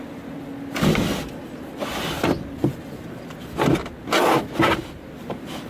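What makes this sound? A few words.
handling noise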